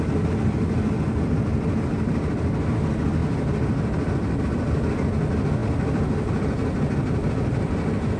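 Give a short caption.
Shay geared steam locomotive No. 11 running along the track, heard up close from the locomotive itself: a loud, steady, continuous mix of exhaust and running-gear noise.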